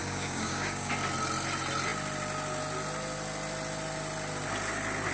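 Old Airman mini excavator's diesel engine running steadily, its pitch shifting about two seconds in and again near the end as the machine works.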